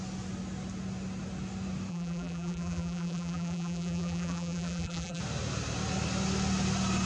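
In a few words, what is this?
motor hum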